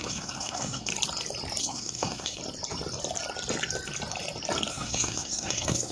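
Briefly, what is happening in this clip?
Water running and splashing steadily, with a constant trickling patter. Insects chirp steadily behind it.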